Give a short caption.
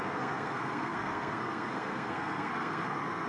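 Distant Antonov An-124's four D-18T turbofans at taxi power: a steady, even roar with a faint hum, not rising.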